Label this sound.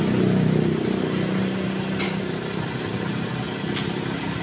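road traffic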